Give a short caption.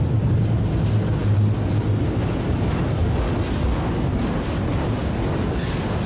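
Freight train rolling past.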